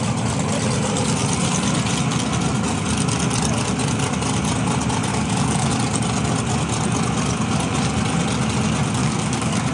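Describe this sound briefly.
Drag-racing pickup truck's engine idling loudly and steadily, with no revving.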